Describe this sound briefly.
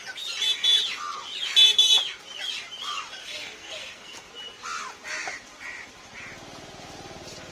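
Birds calling and squawking in quick, overlapping short cries.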